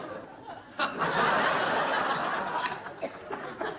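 Studio audience laughing. The laughter dies down, then bursts out again about a second in and slowly fades.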